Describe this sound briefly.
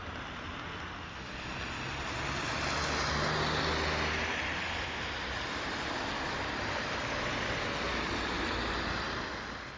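Road traffic on a wet road: a steady low engine rumble.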